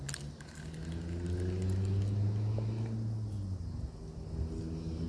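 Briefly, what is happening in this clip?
An engine running steadily.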